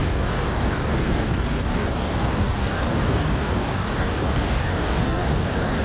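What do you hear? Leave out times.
Cessna 172 in flight: its engine and propeller make a steady drone, mixed with rushing air noise.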